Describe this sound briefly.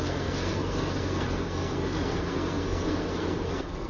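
Riding noise from a bicycle: a low rumble of tyres and wind on the microphone.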